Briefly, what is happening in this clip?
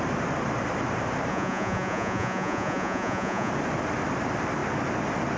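Muddy floodwater rushing in a torrent down a street: a loud, steady rush of water, the sound of a flash flood.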